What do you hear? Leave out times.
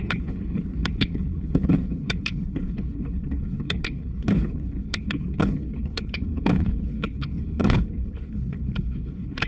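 Mountain bike ridden with a camera on an uncushioned handlebar mount: a steady low rumble of road vibration and wind, with frequent sharp knocks and rattles as the bike jolts over bumps. A few knocks come first.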